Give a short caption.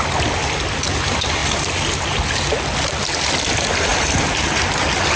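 Small boat's motor running steadily at sea, with wind buffeting the microphone and water washing and splashing alongside.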